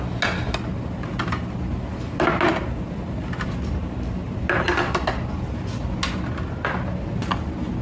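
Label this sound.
dishes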